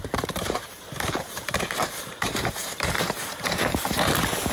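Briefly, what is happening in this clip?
Snowshoe footsteps crunching in snow.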